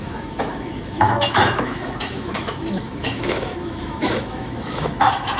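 Soup spoon and chopsticks knocking against a ceramic ramen bowl while eating: a handful of short, light clinks scattered through, the two loudest close together about a second in and again near the end.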